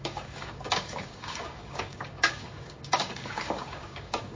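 Metal spoon stirring chicken pieces in a metal cooking pot, scraping and clinking against the pot's sides and bottom with a few sharper knocks.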